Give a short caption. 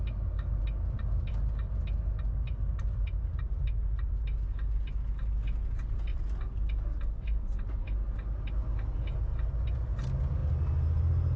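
Semi truck's diesel engine heard from inside the cab.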